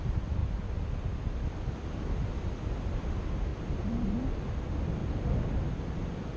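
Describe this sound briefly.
Airflow buffeting the microphone of a camera on a paraglider harness in flight.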